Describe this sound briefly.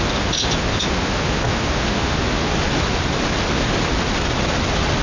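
Steady even hiss.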